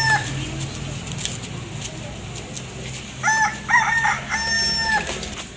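A rooster crowing twice. The tail of one crow comes right at the start, then a full crow about three seconds in: a few short notes, then one long held note. A steady low hum runs underneath and fades out near the end.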